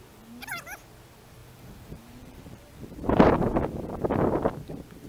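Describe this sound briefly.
A cat meowing.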